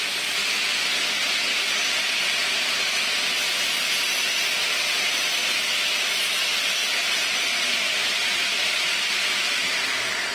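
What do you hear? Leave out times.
CNC bridge saw's large segmented circular blade running and cutting a slab.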